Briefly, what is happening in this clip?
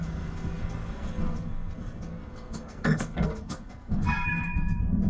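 Amsterdam tram running along its tracks, a steady low rumble of wheels and motors.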